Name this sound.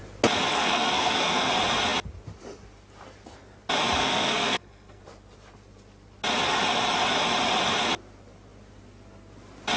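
TV static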